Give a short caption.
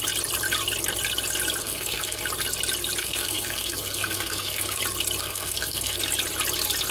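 Aquarium water trickling and splashing steadily, with a fine patter of drips: the circulation of the tank's filter.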